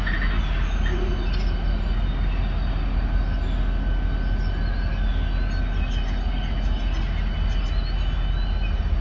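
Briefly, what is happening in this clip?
Long CSX mixed freight train rolling slowly past, a steady low rumble with a few thin, steady high tones over it.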